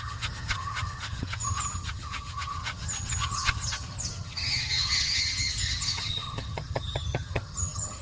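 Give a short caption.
Birds calling.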